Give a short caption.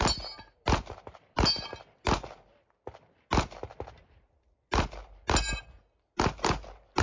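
Rapid pistol fire from a Staccato P, mostly in quick pairs, about eighteen shots.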